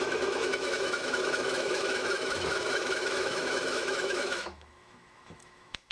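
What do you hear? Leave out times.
Vertical milling machine's boring head cutting a bore in an aluminium block: after a click.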